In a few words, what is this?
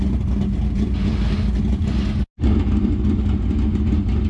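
engine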